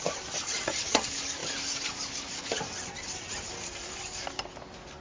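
Carbon fishing pole being shipped out hand over hand: a soft rubbing and sliding, with a few light knocks.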